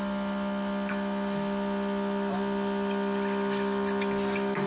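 Steady electrical hum with a few faint clicks.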